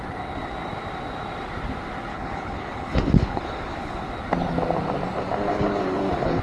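Steady background hiss, broken by one loud knock about three seconds in, then a low steady hum with overtones for about two seconds near the end.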